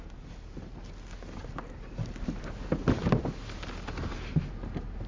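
Rummaging in a cardboard shipping box: cardboard flaps and packing material rustling, with a few knocks as the boxed parts inside are moved, the loudest about three seconds in.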